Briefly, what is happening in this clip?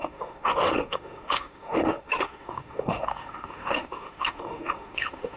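Close-miked mukbang eating sounds: wet chewing and smacking of noodles and wontons in chili oil, with several louder slurps as mouthfuls are sucked in from the chopsticks.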